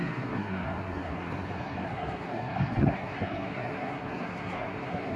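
Steady outdoor city rumble with a faint, steady engine drone from distant traffic or an aircraft, and a couple of short low thumps about two and a half seconds in.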